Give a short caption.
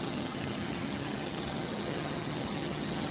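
Light aircraft's engine and propeller droning steadily, heard inside the cabin: a low hum with a few steady tones over a broad rush of noise.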